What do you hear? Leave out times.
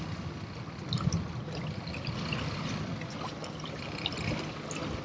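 Water splashing and trickling against a boat's hull, irregular and uneven, over a faint low steady hum.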